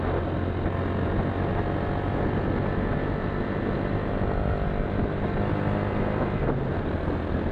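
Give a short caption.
Motorcycle engine running at road speed, with wind rushing over the microphone. The engine note holds fairly steady and shifts in pitch a few times.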